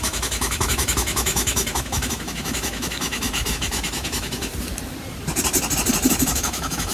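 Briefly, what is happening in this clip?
Felt-tip marker scribbling on paper in quick back-and-forth strokes, faint.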